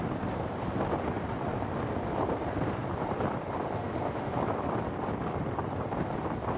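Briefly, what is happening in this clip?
An InterCity 125 HST running at speed: a steady rush of wind over a microphone held out of a carriage window, mixed with the train's wheels running on the rails.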